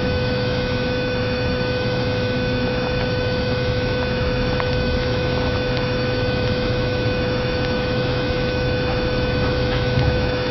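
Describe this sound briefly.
A faint, steady hum made of several unchanging tones, with a few soft single ticks.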